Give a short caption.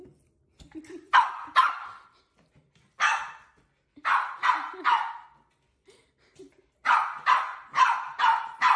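Small dog barking in short runs of two to four sharp barks.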